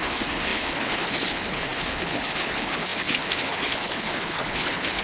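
Heavy rain falling steadily, with many scattered sharp drop hits.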